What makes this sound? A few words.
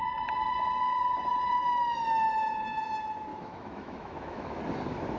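train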